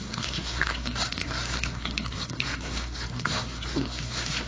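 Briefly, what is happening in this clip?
Several young puppies lapping and slurping gruel from a stainless steel feeding pan, a steady stream of quick wet smacks and clicks.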